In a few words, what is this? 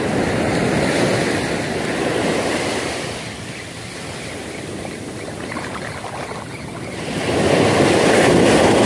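ocean waves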